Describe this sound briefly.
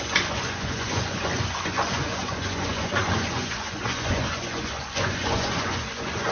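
Kitchen tap water running into a plastic basin while hands swish and rinse pumpkin pieces in it, with small knocks and splashes; the pumpkin is being washed free of the slaked lime it soaked in.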